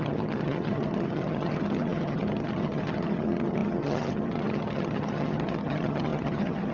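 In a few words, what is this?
snowmobile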